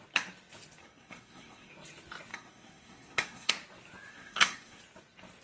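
Hands squishing and kneading raw chicken pieces coated in a wet flour-and-vinegar marinade in a plastic bowl. A few sharp wet smacks stand out, the loudest a little past halfway.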